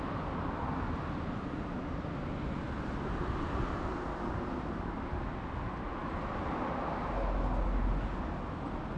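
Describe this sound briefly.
Street traffic noise.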